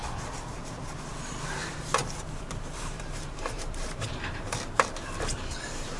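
Cloth rag rubbing and wiping a newly fitted handle in a truck cab, with a few sharp clicks.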